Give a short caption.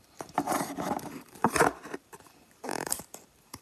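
Scissors cutting into a thick cardboard trading card.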